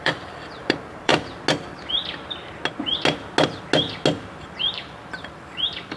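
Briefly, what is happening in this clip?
Hammer blows on a steel drift bar held against an excavator final drive bearing, knocking the bearing out of its housing. Sharp metallic strikes come in bursts of two to six blows.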